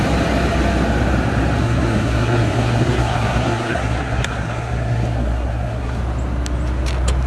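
Ford F-350 Super Duty's 6.8-litre Triton V10 gasoline engine idling steadily, a low even rumble, with a few faint clicks in the second half.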